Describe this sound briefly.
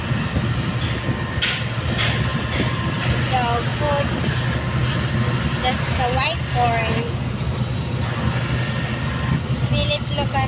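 A vehicle's engine and road noise running steadily, with a constant low hum, while voices come and go over it.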